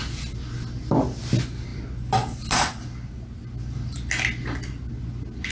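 A raw egg knocked against the rim of a stainless steel mixing bowl to crack its shell: four sharp knocks in the first three seconds, then two fainter taps near the end.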